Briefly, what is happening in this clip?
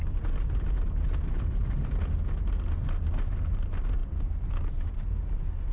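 Car engine and road rumble heard from inside the cabin while driving, the engine pitch rising and falling as the car speeds up and slows.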